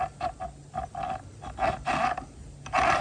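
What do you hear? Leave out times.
A girl sobbing.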